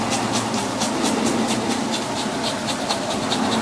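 Merkur 34C double-edge safety razor scraping through lathered stubble on the upper lip in quick short strokes, about five a second: faint, scratchy rasps.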